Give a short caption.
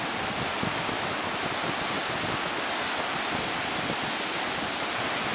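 Surf breaking along the beach, a steady unbroken hiss of waves, with some wind noise on the microphone.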